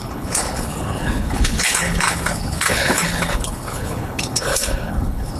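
Hands working on motorcycle parts around the engine: scattered small metal clinks, knocks and rattles as parts are handled and worked loose.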